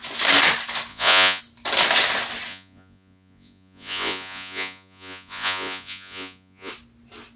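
Crinkling of a foil potato chip bag being handled and opened, then crunchy chewing of kettle-style potato chips, with short crunches about two to three a second.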